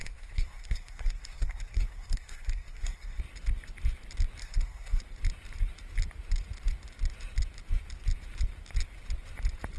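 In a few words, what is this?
footsteps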